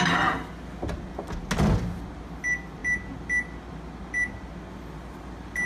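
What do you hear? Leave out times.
Microwave oven being loaded and started.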